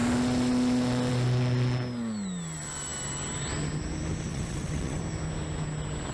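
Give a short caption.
Parkzone S.E.5a's electric motor and propeller running, heard from a camera on board over a rush of air.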